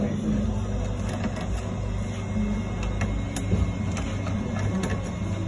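Small screwdriver turning the heatsink screws on a laptop motherboard: faint, irregular small clicks and ticks over a steady low hum.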